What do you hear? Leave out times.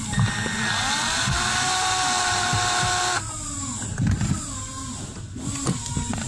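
Power drill-driver spinning out a screw.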